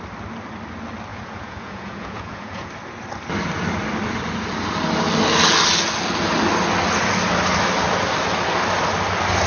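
Model train running on the layout's track, a steady low whirring of motor and wheels that gets suddenly louder about three and a half seconds in. There is a brief, loud noise about five and a half seconds in.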